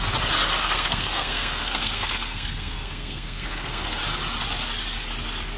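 Electric 1/10-scale radio-controlled racing cars passing on the track, their motors giving high whines that rise and fall. The loudest pass comes about half a second in.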